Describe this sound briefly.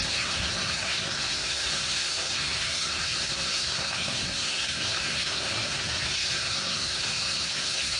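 Bathtub faucet running: a steady stream of water pouring from the spout into the filling tub.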